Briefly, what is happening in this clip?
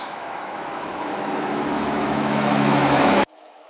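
Road traffic: a passing vehicle's tyre and engine noise building steadily louder.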